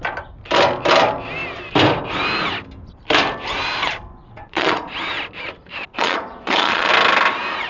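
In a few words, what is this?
power drill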